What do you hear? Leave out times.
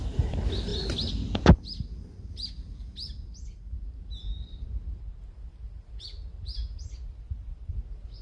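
Birds calling outdoors.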